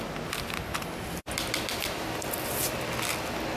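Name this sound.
clicking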